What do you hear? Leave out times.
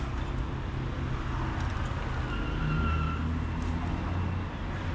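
Street traffic: cars passing one after another on the road, each swelling and fading over a low steady rumble.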